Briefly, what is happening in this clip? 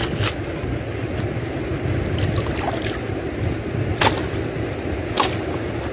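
Shallow seawater sloshing and dripping as a mud-caked clump is worked loose and lifted from the tidal flat.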